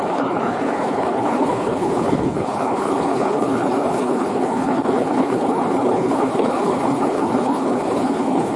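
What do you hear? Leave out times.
Electric subway train running along an underground station platform, a loud steady rumble of wheels and running gear, echoing in the station.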